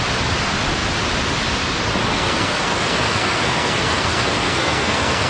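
Large waterfall pouring, a loud, steady rush of falling water.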